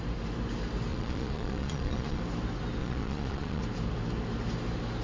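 An engine idling steadily, with a sharp clink about one and a half seconds in.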